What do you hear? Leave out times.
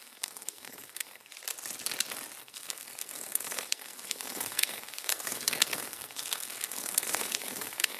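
Dense crackling, crinkling noise made of many sharp clicks.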